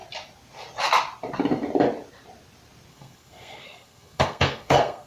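Handling noises at close range: a few short rustling scuffs, then several sharp knocks near the end.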